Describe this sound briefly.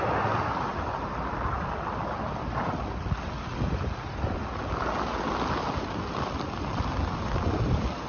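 Heavy rain falling on a busy city street, mixed with traffic going by on wet pavement.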